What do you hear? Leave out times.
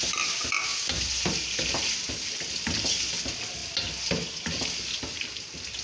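Wooden spoon stirring taro root pieces through masala in a non-stick pot, with repeated scraping strokes over a steady sizzle of the masala frying on a low gas flame.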